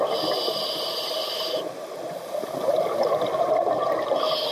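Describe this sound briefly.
Scuba regulator breathing heard underwater.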